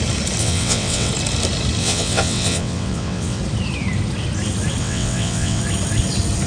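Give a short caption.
Small electric gear motors of a radio-controlled crawler crane whirring as it hoists and swings its clamshell bucket, with a run of sharp clicks and clanks from the gears and bucket.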